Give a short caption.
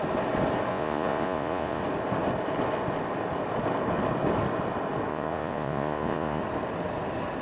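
Golf cart driving along a gravel road: a steady running noise with a few steady tones, its tyres crunching on the gravel and the cart jolting over bumps.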